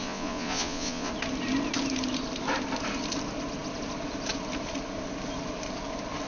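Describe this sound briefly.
Outdoor bush ambience.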